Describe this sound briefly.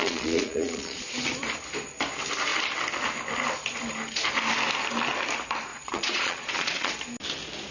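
Thin plastic bags crinkling while crisp fried kuih siput snacks are scooped and rattle into them, a busy crackling rustle with small clicks.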